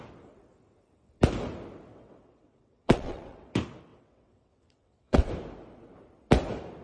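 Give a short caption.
Aerial fireworks bursting overhead.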